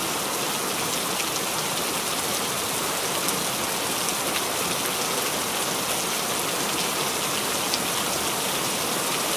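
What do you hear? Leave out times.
Steady rain falling: an even hiss with scattered light drop ticks.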